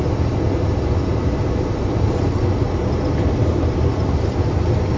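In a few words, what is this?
car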